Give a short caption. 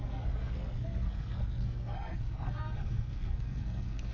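Outdoor field sound dominated by a heavy low rumble, with scattered short distant shouts and calls from the players.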